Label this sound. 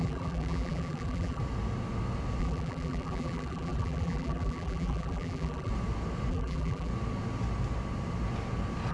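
gas unit heater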